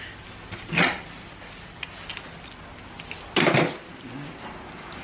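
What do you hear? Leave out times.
Hand tools and metal parts handled at a workbench.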